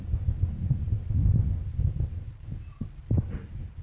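Low, irregular thuds and rumbling, with two sharper knocks about three seconds in.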